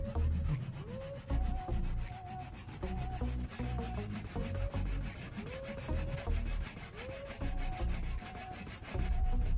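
Hand saw cutting lengthwise through a wooden dowel held in a vise, rasping back and forth in steady strokes, with a brief rising tone on many of the strokes.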